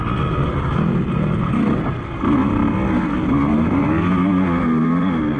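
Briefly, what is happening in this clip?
KTM motocross bike's engine revving under hard riding, its pitch rising and falling with the throttle.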